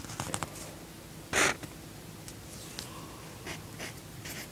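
Pencil on paper: a few faint short scratches and taps, with one louder brief scrape about a second in.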